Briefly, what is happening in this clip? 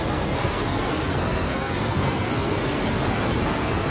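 Heavy monsoon downpour.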